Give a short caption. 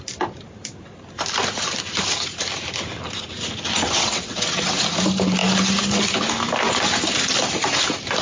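Folded paper rustling and crinkling in short, irregular bursts as a paper kaleidocycle ring is turned through itself by hand.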